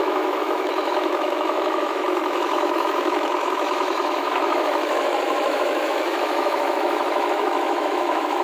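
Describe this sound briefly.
Diesel engines of a JCB 3DX backhoe loader and a Swaraj tractor running steadily while the backhoe digs and loads earth into the trolley.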